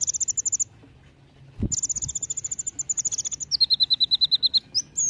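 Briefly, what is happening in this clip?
Caged kolibri ninja (konin) sunbird singing in short, rapid, high-pitched bursts of chirps and trills, with brief pauses between them.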